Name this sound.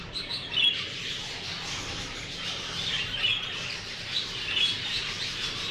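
budgerigar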